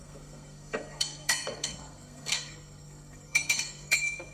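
Metal spoon clinking and scraping against a glass bowl as chopped tomatoes are scooped into a blender jar: a series of sharp, irregular clinks, several in quick succession near the end.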